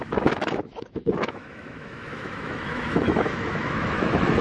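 Road and wind noise inside a small moving car's cabin, a steady rush that grows louder through the second half, with a few knocks in the first second and a half.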